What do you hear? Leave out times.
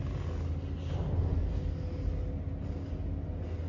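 Heavy rain drumming on the roof, heard from inside a toilet block as a steady low rumble.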